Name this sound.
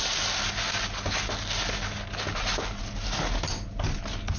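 paper towel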